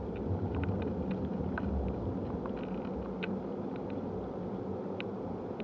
Utena, Lithuania, a dead tree in a wind
contact microphones in a dead tree trunk